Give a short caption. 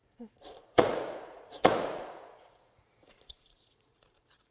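Three sharp metallic strikes from a hammer punch driving centre holes through layered card, each ringing out briefly. The last two come close together, and faint handling clicks follow.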